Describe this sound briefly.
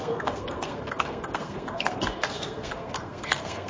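A fast table tennis rally.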